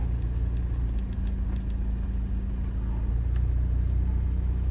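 A car engine running at low speed, a steady low hum heard from inside the vehicle.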